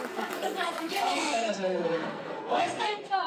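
Speech only: people talking into handheld microphones in a large hall, with overlapping chatter.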